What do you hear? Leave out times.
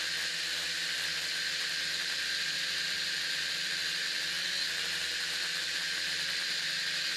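A small quadcopter's electric motors and propellers whirring steadily in flight, heard close up from a camera mounted on the airframe.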